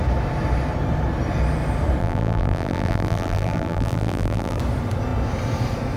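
2017 GMC Sierra 1500 pickup engine idling in Park, heard from inside the cab as a steady low rumble.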